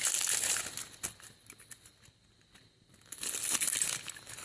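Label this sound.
plastic bag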